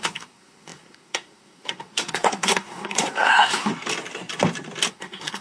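Irregular clicks and knocks of cable plugs and connectors being handled behind a desktop computer, mostly in the second half.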